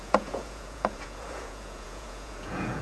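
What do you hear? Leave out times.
Scattered light clicks and taps of a spatula against a bowl and serving tray while whipped cream is spread on a cake.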